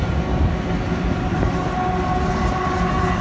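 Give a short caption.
Loaded autorack freight cars rolling past at close range: a steady, loud rumble and clatter of steel wheels on the rails.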